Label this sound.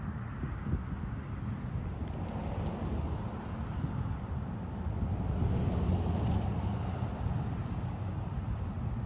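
traffic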